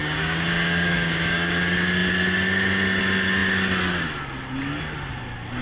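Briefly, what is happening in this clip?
Snowmobile engine running under throttle while plowing through deep powder snow.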